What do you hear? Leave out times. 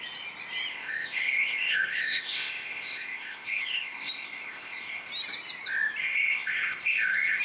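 Several garden birds chirping and calling in clusters, with quick trills and rapid clicking rattles mixed among the chirps.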